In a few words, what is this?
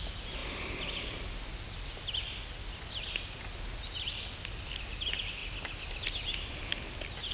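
animal calls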